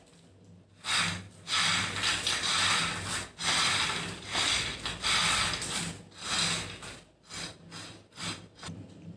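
A hand tossing crisp fried masala peanuts together with fried curry leaves on a plate: a run of dry rustling, rattling strokes, getting softer in the last couple of seconds.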